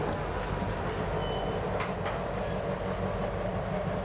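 Norfolk Southern diesel locomotive running steadily as it moves a string of covered hoppers slowly along the track, with a few sharp clicks from the wheels and cars and a brief high squeak about one and a half seconds in.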